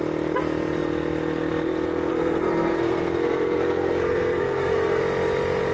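Motorcycle engine running steadily on the move, with road and wind noise; it picks up a little about one and a half seconds in.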